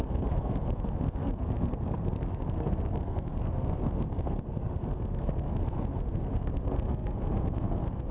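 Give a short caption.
Steady low rumble of wind rushing over the microphone of a camera mounted on a motorcycle cruising at road speed, with engine and road noise blended into it.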